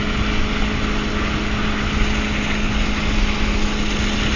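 Rushing water and wind around an inflatable tube towed at speed behind a motorboat, over a steady drone from the towing motorboat's engine.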